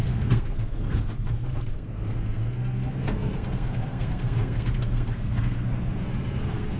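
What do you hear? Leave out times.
Valtra T182 tractor's six-cylinder diesel engine running steadily under way, heard from inside the cab, with scattered rattles and knocks as the tractor drives over rough field ground.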